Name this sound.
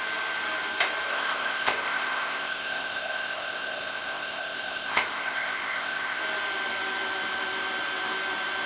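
lathe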